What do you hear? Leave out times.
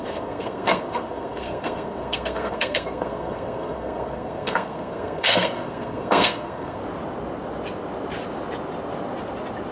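Scattered sharp clicks and knocks as the partly dismantled BMW K75 motorcycle is handled by its front end and handlebars.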